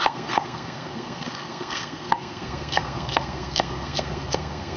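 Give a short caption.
Large knife shredding cabbage on a wooden chopping board.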